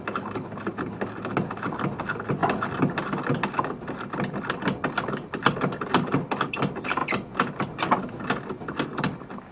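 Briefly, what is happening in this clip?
Socket ratchet clicking in quick runs as it backs off the 15 mm nuts holding the master cylinder to the brake booster.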